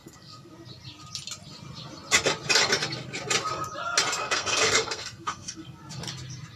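Clinking and rattling of wire and tools being handled over an LED TV's metal backlight panel, busiest from about two and a half to five seconds in.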